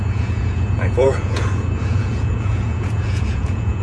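A man's short vocal sound about a second in, the voice of someone doing burpees, falling into the rhythm of his rep count, over a steady low hum.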